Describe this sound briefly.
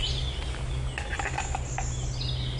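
Several songbirds chirping and trilling in overlapping short phrases, over a steady low rumble.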